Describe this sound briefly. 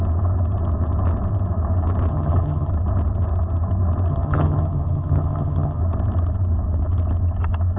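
Steady wind rumble on the microphone and tyres crunching over gravel as a mountain bike rides a gravel track, with scattered small clicks of loose stones and bike rattle.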